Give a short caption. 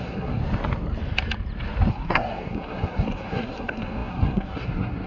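Wind buffeting the microphone over the steady rumble and rattle of a mountain bike riding along a dirt trail.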